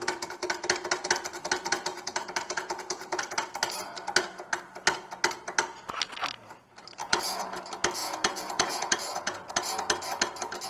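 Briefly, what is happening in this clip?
Hydraulic shop press driving a press-brake die down onto a flat steel bar.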